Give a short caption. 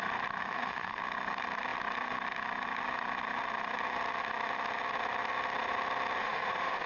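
Suzuki GS500 motorcycle's parallel-twin engine running at road speed, heard with a steady rush of wind noise.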